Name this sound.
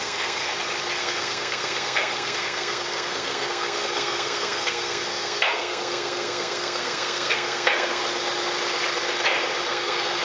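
freight train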